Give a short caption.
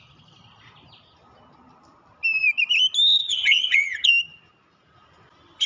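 Oriental magpie-robin singing.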